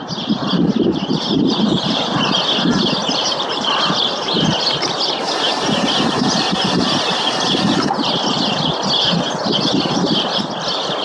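A flock of house sparrows chirping, many overlapping chirps in a dense, continuous chatter.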